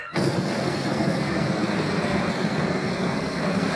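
Propane torch (a long-wand weed-burner type fed by hose from a propane cylinder) firing on full: a loud, steady roar of burning gas that starts abruptly about a third of a second in.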